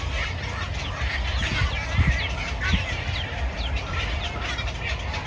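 Many birds calling over one another at a crowded waterbird nesting colony: a dense chatter of short calls, some sliding down in pitch, over a steady low rumble.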